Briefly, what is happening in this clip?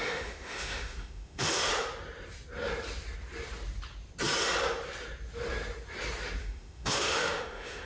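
A man breathing hard from exertion.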